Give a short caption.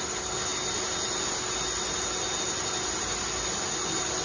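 Homemade centrifuge, a cordless drill spinning a wooden disc rotor, running at a steady speed: an even whir with a constant hum through it and no change in speed.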